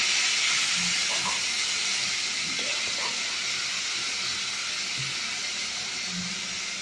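Chopped potato, tomato, onion and carrot sizzling in hot oil in a wok just after being tipped in, the sizzle slowly dying down.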